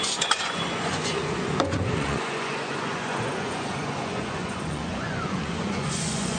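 Steady street noise with traffic. There are two sharp metal clinks of cooking utensils, about a half and one and a half seconds in, and a hiss that starts suddenly about five and a half seconds in.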